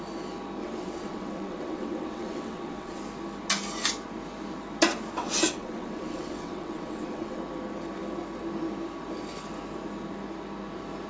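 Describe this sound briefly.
Metal spatulas scraping and sharply tapping on the stainless steel freezing plate of a rolled-ice-cream machine as the ice cream base is spread and chopped, the taps coming in clusters, over the steady hum of the machine running.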